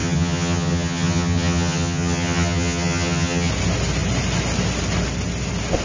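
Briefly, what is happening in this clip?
Steady drone inside a vehicle driving on a highway in heavy rain: engine hum under an even hiss of rain and tyre spray on the wet road.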